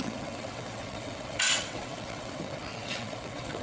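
A steady low mechanical hum in the kitchen, with one short clatter of kitchenware about one and a half seconds in as the French press lid and spoon are handled.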